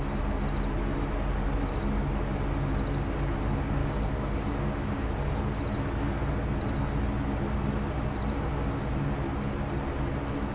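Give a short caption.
Steady ambient background of low rumble and hum.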